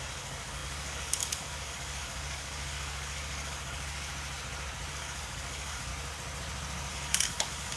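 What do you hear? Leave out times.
A few sharp metallic clicks from a socket tool on the motorcycle's flywheel nut as the crankshaft is turned by hand, over a steady low background hum.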